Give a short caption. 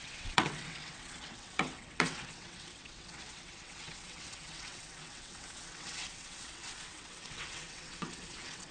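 Wooden spoon stirring spinach, artichokes and cubed cream cheese in a hot stainless steel skillet, with irregular sharp knocks of the spoon against the pan over a steady low sizzle as the cream cheese melts into the mix.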